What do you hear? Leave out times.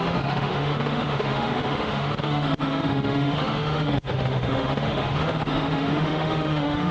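Autocross race car's engine at full racing effort, heard from inside the cockpit, its pitch repeatedly rising and falling with throttle and gear changes.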